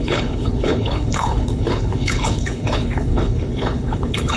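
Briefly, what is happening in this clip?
A person eating fried chicken wings and loaded nachos: steady chewing and biting with many sharp crunches and clicks.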